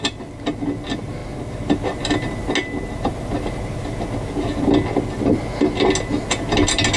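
Irregular small clicks and knocks of acorn nuts being run up by hand onto the studs of a metal console-vault plate inside a pickup's center console, growing busier near the end.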